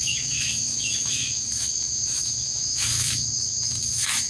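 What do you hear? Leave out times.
Steady chorus of insects in rural garden undergrowth.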